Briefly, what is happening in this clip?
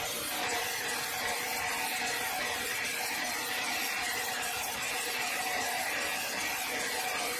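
Horizontal band sawmill blade running through an old, weathered timber beam: a steady sawing hiss with an even whine held under it throughout.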